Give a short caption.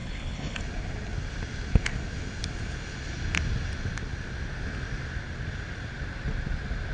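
Heavy storm surf breaking on a rocky shore.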